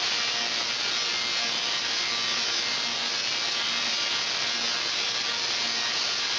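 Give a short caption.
Tesla coil discharging: a loud, steady, buzzing rasp of sparks arcing from its toroid into the air.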